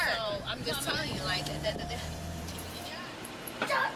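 Steady low hum of a car cabin, engine and road noise, under a woman's voice in the first second or so; the hum stops about three seconds in.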